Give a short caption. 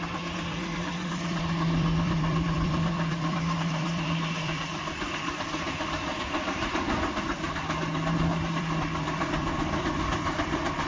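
George White steam engine driving a belt-fed Waterous sawmill: a steady mechanical running sound with a low hum that dips in pitch and recovers several times.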